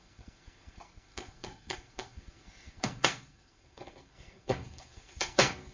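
A scattered series of sharp clicks and knocks as a knife works at a filled dough on the plate of an Express Chef electric grill, ending with the grill's lid clacking shut, the loudest knock, near the end.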